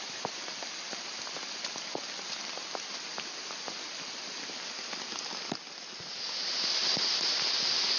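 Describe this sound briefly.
Heavy rain falling on a forest and trail: a steady hiss dotted with scattered sharp ticks.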